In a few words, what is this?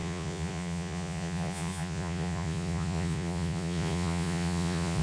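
stream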